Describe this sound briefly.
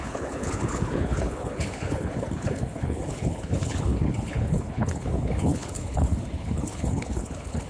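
Wind buffeting the microphone: an irregular low rumble that rises and falls in quick gusts.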